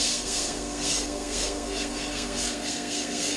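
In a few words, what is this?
airbrush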